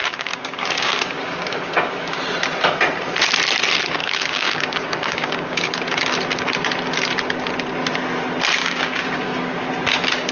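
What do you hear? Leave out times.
Cauliflower florets being dropped and spooned into thick cheese sauce in a stainless steel pan: soft crunching and crackling with scattered clicks.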